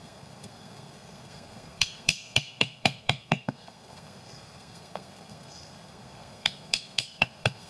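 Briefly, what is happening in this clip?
Runs of five or six quick, sharp taps, some with a hollow ring, as a knife taps split bamboo stakes into the ground.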